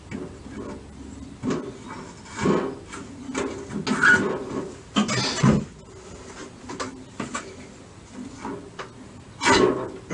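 Irregular clinks, knocks and scrapes of metal tools and parts being handled on a Volkswagen air-cooled engine during hands-on work, with the loudest knocks a little past four seconds, around five and a half seconds and near the end.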